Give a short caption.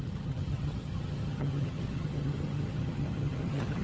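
Airbus A319 jet engine spooling up during engine start, heard inside the cabin.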